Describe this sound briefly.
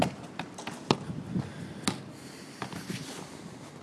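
A football being dribbled and kicked on brick paving: scattered sharp taps and knocks, with footsteps.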